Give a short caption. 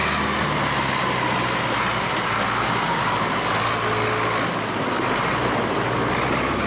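Tractor engine running hard, its pitch rising and falling several times as the revs change.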